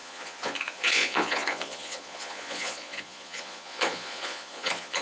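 Scattered light metallic clicks and knocks of a bearing, idler pulley and metal vise jaw covers being handled and set between the jaws of a bench vise, ready to press the new ball bearing into the pulley. The loudest knock comes about half a second in, with a few more near the end.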